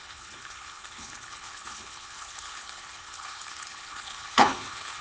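Raw chicken breast strips sizzling in hot oil in a frying pan as more pieces are laid in. There is a single sharp knock about four and a half seconds in.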